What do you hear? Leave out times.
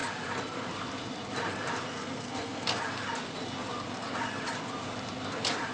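Automatic powder sachet packaging machine running.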